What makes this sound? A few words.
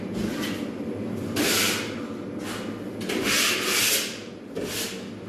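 wall scraping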